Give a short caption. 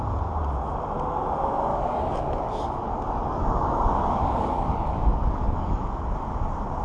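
Steady rushing wind and road noise while riding an electric scooter along a pavement, with traffic running alongside.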